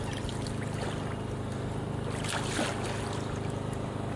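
Small splashes and trickling water from hands sculling at the surface beside a kayak held vertical in a bow stall, with two louder splashes about two and a half seconds in, over a steady low hum.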